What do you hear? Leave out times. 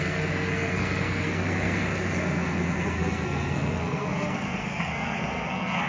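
Ford Explorer SUV driving slowly past across a wet lot.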